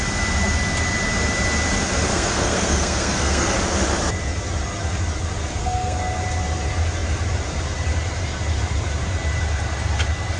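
Steady engine and cabin noise of a small commuter plane heard from inside the cabin during its landing: a deep continuous rumble under a loud rushing hiss. About four seconds in, the upper hiss drops away abruptly while the rumble goes on.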